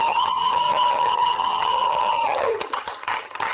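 A long, high held shout of cheering, with other voices under it, lasting about two and a half seconds. Scattered clapping from a small audience follows and fades out.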